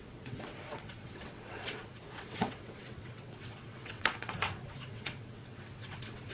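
Small handling noises of sticker sheets and planner pages: scattered soft rustles and light clicks, two sharper ones about two and a half and four seconds in, over a faint steady low hum.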